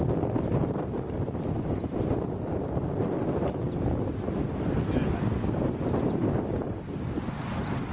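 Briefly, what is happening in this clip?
Wind blowing across the microphone: a steady low noise with no breaks.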